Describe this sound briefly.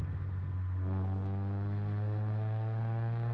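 1992 Honda Civic EG5's 1.6-litre SOHC VTEC D16Z6 engine heard at the tailpipe through the stock exhaust with a Magnaflow muffler, pulling through the gears.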